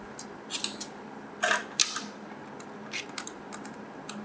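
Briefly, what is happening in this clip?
Small hard plastic parts of a Mini 4WD kit clicking and knocking on a wooden table as the chassis and wheels are handled, a few clicks ringing briefly.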